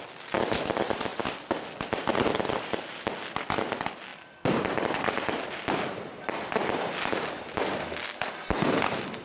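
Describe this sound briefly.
Strings of red firecrackers going off on the street.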